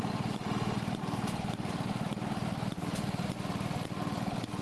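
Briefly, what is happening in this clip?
Small gas engine of an antique engine-driven wringer washing machine running steadily with a fast, even popping.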